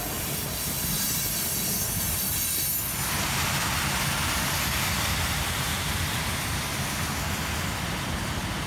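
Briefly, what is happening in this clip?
Freight cars of a rail train, loaded with long steel rails, rolling past with a steady rumble and clatter.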